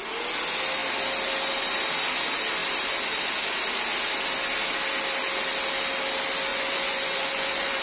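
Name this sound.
air pump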